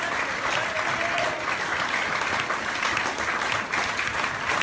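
Audience in a room applauding, many people clapping together.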